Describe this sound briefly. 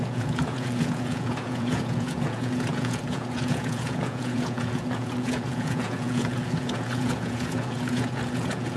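Magic Chef 20-pound washer agitating during its wash stage: a steady motor hum with water sloshing and churning in the tub, on an extra small load at the lowest water level.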